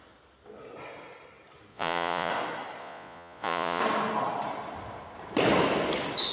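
Badminton rackets striking the shuttlecock in a rally: five sharp hits, the first about one and a half seconds in, coming faster toward the end, each echoing in the hall.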